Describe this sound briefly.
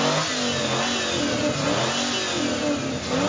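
Chevrolet Corvette C4's V8 with a sport exhaust, revved while standing in repeated quick blips.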